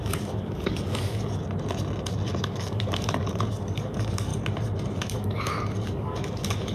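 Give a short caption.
Origami paper rustling and crinkling as it is folded and creased by hand, with many small, irregular clicks and scrapes of fingers pressing the folds flat against a wooden board. A steady low hum runs underneath.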